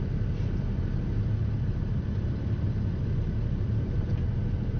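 Air-brake truck's engine running with a steady low rumble, heard inside the cab, as the truck creeps forward at about 5 mph for a service brake test.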